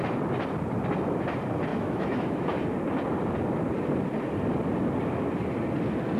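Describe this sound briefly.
A train running along the track, heard from on board: a steady rumble with wheels clicking over rail joints.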